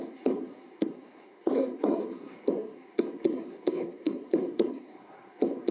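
Stylus tapping and sliding on an iPad's glass screen during handwriting: a run of irregular sharp taps, about three a second, each with a short ring.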